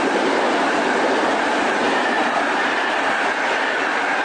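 Frecciabianca passenger train passing through the station at speed: a loud, steady run of coach wheels on the rails with a steady high whine over it. The push-pull train's electric locomotive at the tail goes by near the end.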